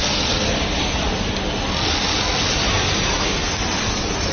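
Steady whirring of industrial sewing machines across a garment-factory floor, including an overlock machine at work on fabric. A higher hiss comes up near the end.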